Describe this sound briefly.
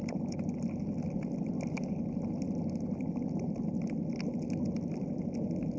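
Underwater ambience picked up by a camera in its waterproof housing: a steady hiss with many scattered sharp clicks.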